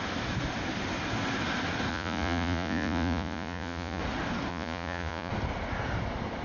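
A Class 150 Sprinter diesel multiple unit pulling away, its underfloor diesel engines running under power with a steady rumble as it moves off.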